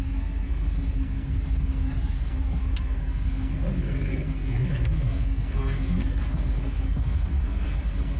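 Steady low rumble of a car driving slowly, heard inside the cabin, with a constant hum running under it.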